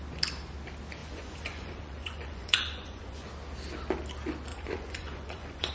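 Chewing and crunching of English toffee with nuts: scattered crisp crunches, the sharpest about two and a half seconds in, over a faint steady low hum.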